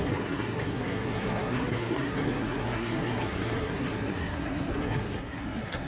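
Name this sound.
vehicle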